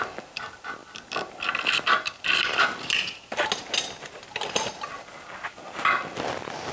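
Hand tin snips cutting through a sheet-metal window trim piece to remove its corner: scattered short snips and clicks, then one louder burst of noise near the end.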